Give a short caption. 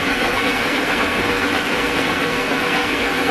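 Metal lathe running steadily with its chuck spinning: a constant mechanical hum carrying several steady tones.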